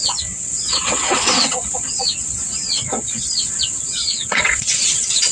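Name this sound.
birds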